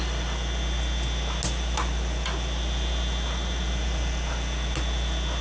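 Four small clicks of tiny plastic toy-brick pieces being handled and fitted together, the sharpest about one and a half seconds in and the last near the end, over a steady low hum.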